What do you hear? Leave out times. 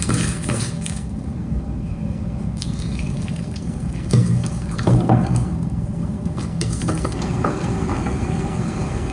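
Hands working raw shrimp.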